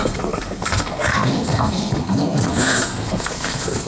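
French bulldog licking and smacking peanut butter in its mouth: irregular wet mouth clicks mixed with short noisy breaths and low grunts, the loudest breaths about a second in and near three seconds in.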